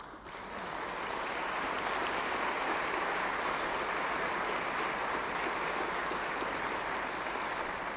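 Large audience applauding, building up within the first second, holding steady, then dying away near the end.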